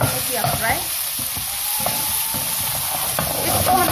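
Chicken and vegetables sizzling in a non-stick wok over high flame, while a wooden spatula stirs and scrapes against the pan in short strokes, bunched most thickly near the end.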